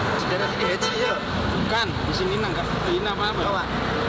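Voices talking over steady road traffic noise.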